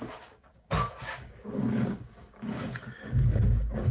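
Handling noises as a Big Shot die-cutting machine is lifted off the work table and set aside: a sharp click about a second in, then low rumbling thuds near the end.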